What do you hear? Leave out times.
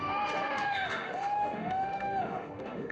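Football players shouting to each other during play.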